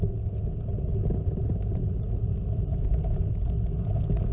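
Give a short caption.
Gravel bike rolling along a gravel road, heard through a GoPro: a steady low rumble of tyres on gravel and wind on the microphone, with scattered light ticks of grit and rattle.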